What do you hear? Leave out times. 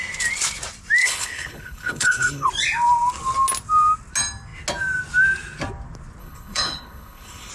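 Metal clinks and knocks of tools and steel suspension parts as a front CV axle is worked out of the wheel hub with a bar.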